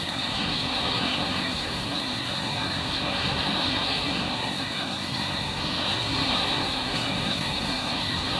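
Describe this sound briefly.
Steady hiss and electrical hum of an old police dispatch tape recording in a gap between radio transmissions.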